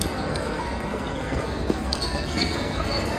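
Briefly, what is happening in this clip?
Scattered light clicks of table tennis balls bouncing on tables and the floor, over the steady hubbub of many voices in a large, echoing hall.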